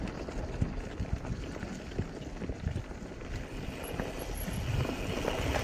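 Mountain bike rolling fast along a dirt singletrack strewn with dry leaves: steady tyre noise over the ground with frequent knocks and rattles from the bike over bumps. The hiss grows louder from about three and a half seconds in.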